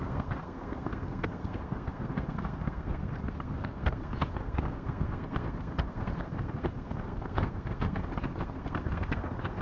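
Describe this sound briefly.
Speedboat running fast across open water: engine and rushing wind buffeting the microphone, with frequent short sharp knocks throughout.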